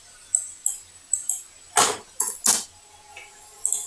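Computer mouse and keyboard clicks at a desk: scattered light clicks, several in quick pairs, and two louder taps about two and three seconds in.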